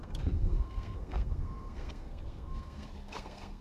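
The latch of a 1970 Volkswagen Beetle's door clicks several times as the door is pulled open, then handling thumps follow over a low rumble of wind on the microphone. A faint beep repeats about once a second throughout.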